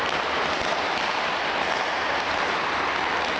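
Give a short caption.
Ice hockey practice on the rink: a steady scrape of skate blades on the ice, with scattered sharp cracks of sticks striking pucks.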